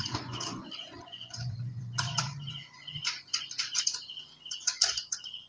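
Plastic lure packaging being handled: crinkling bags and light clicks of clear plastic boxes. A steady high chirping repeats about three times a second underneath.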